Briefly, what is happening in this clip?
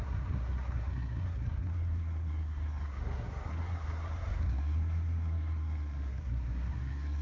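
A 1961 Chevrolet Corvair wagon's air-cooled flat-six engine, a 1963 replacement, runs loud and low.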